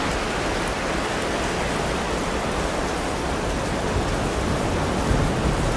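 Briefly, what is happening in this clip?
Heavy rain falling in a thunderstorm downpour: a steady, even hiss with no thunder claps standing out.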